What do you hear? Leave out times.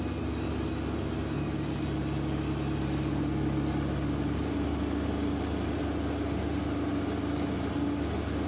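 PC120 hydraulic excavator's diesel engine and hydraulics running, heard from inside the cab, with a steady whine.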